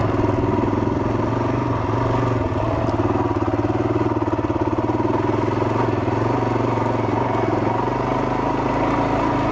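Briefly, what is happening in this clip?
Suzuki DRZ400's single-cylinder four-stroke engine running at a steady, moderate throttle as the dirt bike is ridden along a trail.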